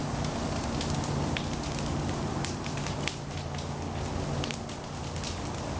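Large open fire burning through tarps, a tent and debris, crackling with frequent sharp irregular pops over a steady low rushing noise.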